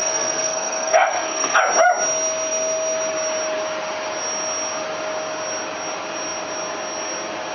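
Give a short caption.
Volta vacuum cleaner running steadily with a constant whine.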